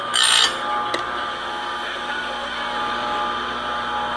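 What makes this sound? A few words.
chain grinder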